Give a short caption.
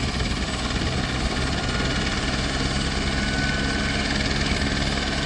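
Turbine helicopter running on the ground with its main rotor turning, before lifting off.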